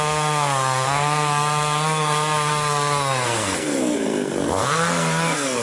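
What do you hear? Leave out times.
Gasoline chainsaw cutting through a coconut palm trunk. The engine pitch rises and falls again and again as the throttle is opened and eased.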